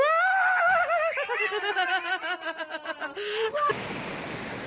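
A small child's high-pitched voice squealing up and down, then breaking into rapid giggling. About three and a half seconds in it cuts off abruptly and a waterfall's steady rushing takes over.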